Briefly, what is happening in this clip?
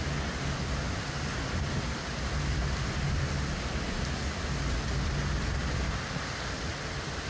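Hurricane rain pouring down in a dense, steady hiss over a low rumble that swells and fades.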